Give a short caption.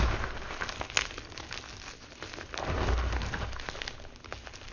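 Blocks of Plain Jane Cap gym chalk snapping and crumbling in the hands.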